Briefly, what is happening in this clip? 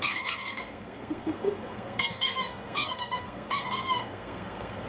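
A pink rubber squeaky dog toy squeaking over and over in short bursts, six in quick succession.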